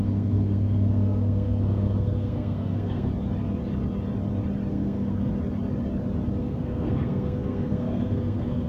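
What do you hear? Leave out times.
A hydraulic truck tippler holding a loaded sugarcane truck tilted for unloading, running with a steady low machine hum.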